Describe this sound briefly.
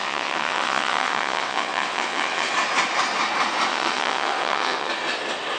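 Freight train cars, covered hoppers and tank cars, rolling past with steel wheels clicking over rail joints.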